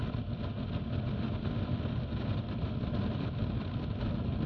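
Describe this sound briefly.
Motorcycle engine running at a steady cruise of about 90 km/h, mixed with constant wind rush and road noise.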